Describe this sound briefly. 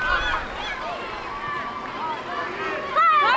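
Many high-pitched children's voices shouting and calling over one another during a youth rugby game, with adult voices among them. The shouting eases off mid-way.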